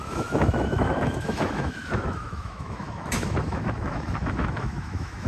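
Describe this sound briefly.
Emergency vehicle siren wailing over heavy street traffic: one slow rise and fall in pitch.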